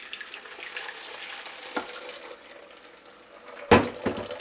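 Freshly blended coconut milk pouring from a blender jug through a wire-mesh strainer into a mixing bowl, a steady trickling splash. There is a single click about two seconds in and a short cluster of loud knocks near the end.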